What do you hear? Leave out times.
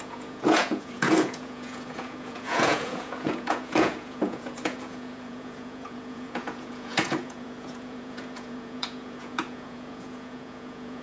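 Plastic clips of a Dell XPS L501X laptop's case clicking and snapping as the palm rest is pried loose and handled: a dozen or so irregular sharp clicks and knocks, over a faint steady hum.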